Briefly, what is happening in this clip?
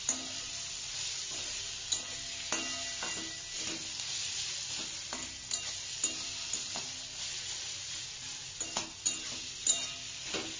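A spatula stirring and scraping grated bottle gourd in a metal kadai while it fries with a steady sizzle.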